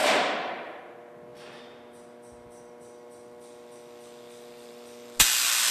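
A loud clunk with a decaying echo, then a steady electrical hum from the energised 75,000-volt supply. About five seconds in, a high-voltage arc strikes from the hanging electrode into the boombox with a sudden, loud, harsh buzz that keeps going.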